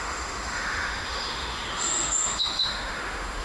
Hautmont, France - Unhappy crows
Into the abandoned and literally pulverized Haumont bunker, a large colony of crows keeps an eye on the babies on the nests. Birds are very unhappy I'm here. During a small storm, with a very unfriendly neighborhood, a completely destroyed bunker and all this crows, I just find the place oppressive.